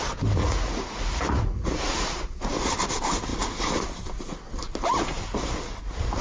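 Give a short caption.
Gloved hands handling a black ripstop tactical jacket: the fabric rustles and rubs.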